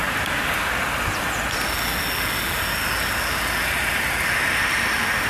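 Steady outdoor background rumble and hiss, with a faint, steady high whine joining in about one and a half seconds in.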